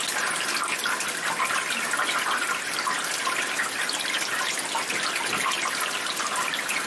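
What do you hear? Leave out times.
Steady rain falling, an even hiss made of many fine drop impacts that neither builds nor fades.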